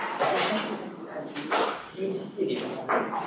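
Indistinct talking by people in the room, in broken stretches of speech that no words can be made out of.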